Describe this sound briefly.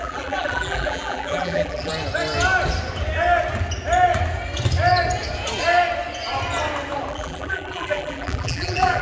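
Basketball game in a gymnasium: a ball dribbling on the hardwood floor and spectators' voices echoing in the large hall.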